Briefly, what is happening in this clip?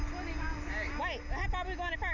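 A steady hum over a low rumble.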